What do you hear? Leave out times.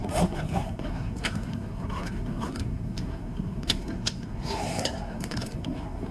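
Close-up eating sounds: rice noodles in broth slurped and chewed, with scattered small clicks of lips and chopsticks.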